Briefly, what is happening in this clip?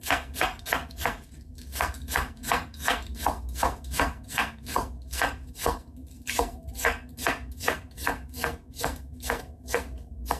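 A chef's knife chopping lettuce on a wooden cutting board.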